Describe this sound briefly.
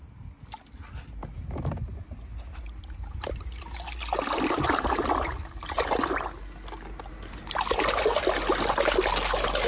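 Water sloshing and splashing in a plastic tub as small toy cars are dunked and swished through it by hand. A few light knocks come first.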